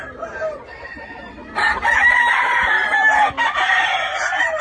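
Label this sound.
rooster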